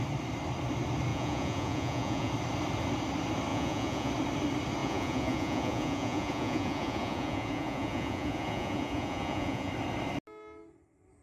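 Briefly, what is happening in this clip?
Diesel locomotive approaching and passing.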